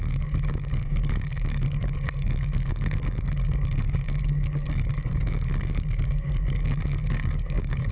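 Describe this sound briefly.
Loud, steady low rumble from a handlebar-mounted GoPro Hero2 on an Orange Five mountain bike riding rough, rocky trail: wind buffeting the camera and trail vibration shaking through the bars and the camera housing.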